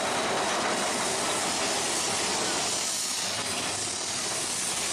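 Big Thunder Mountain Railroad mine-train roller coaster cars running along the track, a steady rumble and rattle, easing off a little partway through.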